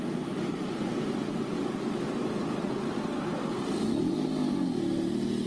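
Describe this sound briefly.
Lamborghini Diablo's V12 engine rumbling at low revs as the car pulls out.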